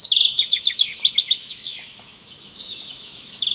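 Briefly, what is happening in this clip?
Songbirds chirping in rapid high trills.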